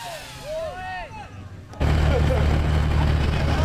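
Voices of onlookers, then about halfway through a sudden jump to a loud, steady low rumble: a Ford Super Duty pickup's engine running under throttle as the truck, stuck deep in a pond, creeps forward.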